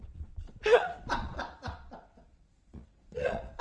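A man laughing hard in short, breathy bursts that die away a couple of seconds in, then start up again near the end.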